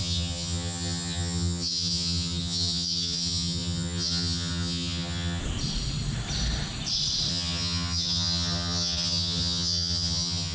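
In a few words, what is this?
chirping animal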